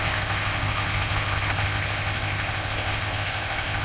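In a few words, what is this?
diesel engine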